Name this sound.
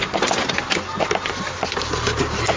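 wooden poles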